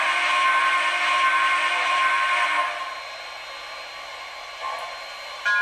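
An MTH O-scale model steam locomotive's onboard sound system sounding a steam whistle through its small speaker: one airy blast of about three seconds.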